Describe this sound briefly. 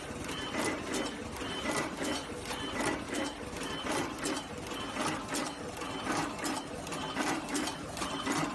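EW-21C automatic two-wire crimping machine running: a dense, irregular clatter of clicks and knocks from its wire feed, cutting and crimping mechanism over a steady hum.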